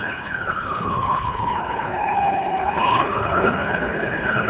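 Police car siren in a slow wail, its pitch rising and falling in long sweeps of about four seconds each.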